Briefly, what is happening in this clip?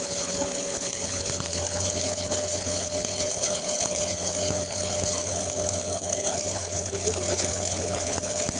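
Stick (SMAW) welding arc crackling and hissing steadily as an electrode lays the capping pass on a 10-inch carbon steel pipe. Underneath is a steady machine hum.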